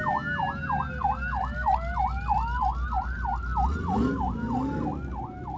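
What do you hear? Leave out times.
Car engines running with a steady low rumble, in several clips cut one after another.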